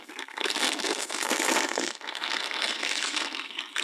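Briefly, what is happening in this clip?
Plastic parcel packaging and bubble wrap crinkling and rustling as a parcel is opened by hand.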